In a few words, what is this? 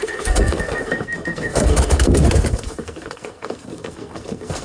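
pigeon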